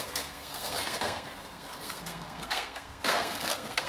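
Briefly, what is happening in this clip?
Skateboard wheels rolling on rough asphalt, broken several times by sharp clacks of the board's tail popping and the board landing.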